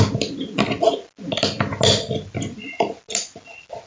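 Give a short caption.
Lego bricks clicking as they are pressed together and picked up and set down on a wooden tabletop: irregular sharp clicks and light taps.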